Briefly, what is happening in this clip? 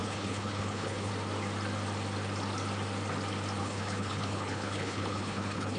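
Reef aquarium's water circulation running steadily: water pouring and trickling, over a low steady hum of its pumps.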